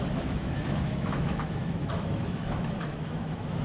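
Steady low rumble of a moving train.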